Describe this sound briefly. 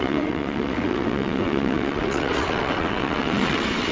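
Class 153 single-car diesel railcar running into the platform and passing close by, its underfloor diesel engine and wheels on the rails making a steady noise.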